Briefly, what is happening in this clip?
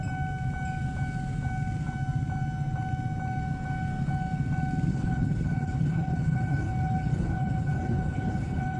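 Railway level-crossing warning signal sounding a steady ringing tone over the low rumble of a passing train.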